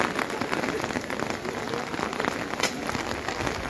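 Heavy rain pouring down and splashing on wet pavement, a dense steady hiss full of close drop strikes. One sharper tap stands out near three seconds in.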